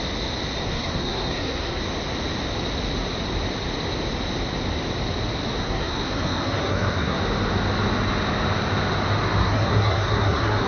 Mountain road, traffic sound, sound of cicadas, wind
Zoom H2N MS+ XY